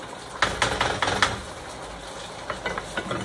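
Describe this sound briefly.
Adobo frying in a non-stick frying pan as it is stirred with a spatula, with occasional clicks of the spatula on the pan.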